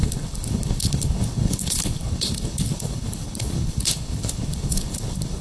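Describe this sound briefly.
Wood fire burning: a steady low rumble of flames with irregular sharp crackles and pops from the logs, a few of them louder snaps.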